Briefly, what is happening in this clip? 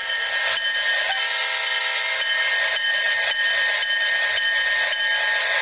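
HO-scale model train rolling past close by: a steady rolling rattle of small wheels on the track mixed with a set of steady high tones.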